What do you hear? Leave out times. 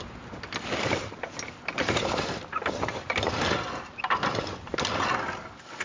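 Double wheel hoe pushed through dry, cloddy soil: its sweeps scrape and crunch through the dirt in uneven strokes, with light clicks and rattles from the hoe's frame.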